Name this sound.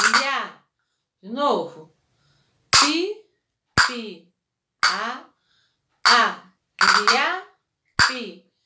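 castanets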